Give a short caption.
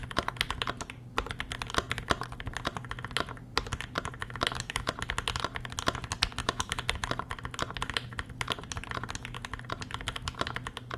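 Fast continuous typing on a KBD67 MKII mechanical keyboard with a brass plate and ePBT keycaps: a dense stream of keystroke clacks from lubed C3 Tangerine linear switches.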